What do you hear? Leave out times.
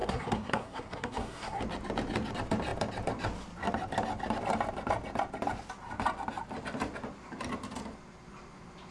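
Commercial kitchen work sounds: a steady hum of kitchen equipment under sharp knocks and clatter from handling dough tubs and opening a fridge.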